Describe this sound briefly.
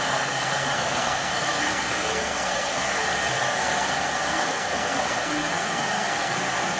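Hair dryer blowing steadily on one setting, a constant airy rush with no change in speed.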